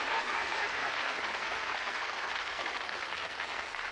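Studio audience applauding a guest's entrance, the clapping slowly dying down.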